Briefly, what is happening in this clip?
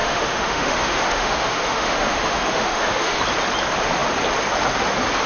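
Fast-flowing floodwater of a river rushing steadily, with a few splashes.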